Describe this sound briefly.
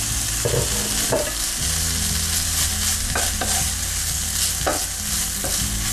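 Shrimp and vegetables sizzling in a frying pan, stirred with a spatula that scrapes and clicks against the pan several times.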